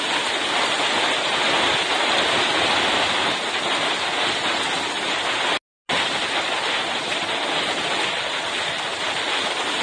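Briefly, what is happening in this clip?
Heavy rain pouring steadily onto pavement and leaves, a dense even hiss.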